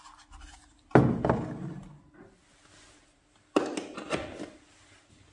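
Thunks of a small rework soldering station's metal-and-plastic case being set down and handled on a tabletop: two sharp knocks about two and a half seconds apart, the first the loudest, with lighter handling rattles around them.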